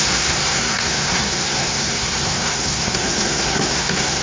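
Bone-in ribeye steak sizzling on a hot gas barbecue grill, its fat and oil dripping onto the burner flames: a steady hiss with a few small pops.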